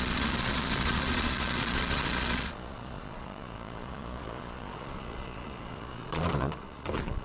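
Steady mechanical running noise with a constant hum, which cuts off suddenly about two and a half seconds in, leaving a quieter background. Near the end come two short thumps about a second apart.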